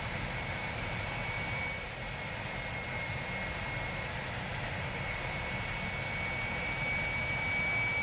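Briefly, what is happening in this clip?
Jet engine spooling up.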